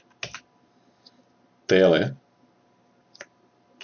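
A few short, sharp computer-mouse clicks, one soon after the start, a faint one a second later and another near the end, as photo slides are advanced. A faint steady electrical hum sits underneath.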